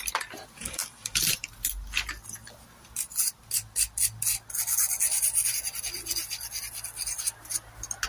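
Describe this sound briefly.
Hands working thin wire and small tools on a wooden board.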